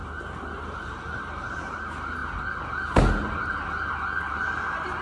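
Emergency vehicle siren wailing, holding a high note and then starting a new rising sweep near the end. A single sharp thump about halfway through is the loudest sound.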